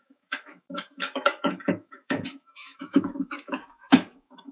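Irregular run of small plastic clicks and taps as a Hive heating receiver is handled and fitted back onto its wall back plate, with one sharper click about four seconds in.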